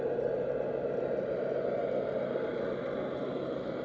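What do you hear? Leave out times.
Tamiya 3348 radio-controlled dump truck driving, its drive running with a steady, unbroken sound.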